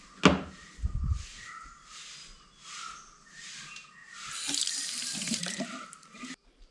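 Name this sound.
water tap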